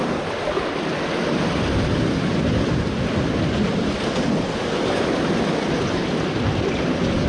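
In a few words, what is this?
ocean waves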